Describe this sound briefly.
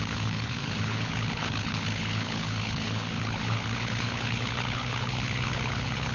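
Hawker Hurricane's Rolls-Royce Merlin V12 engine running on the ground, propeller turning.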